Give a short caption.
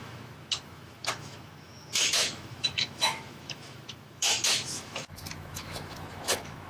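Hand ratchet wrench clicking in short runs as the flywheel bolts are run down and snugged in a cross pattern.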